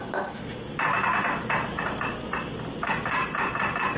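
Spoon clinking and scraping against a metal mixing bowl while scooping out soft dough: two sharp clinks near the start, then quick runs of taps and scrapes about a second in and again near the end.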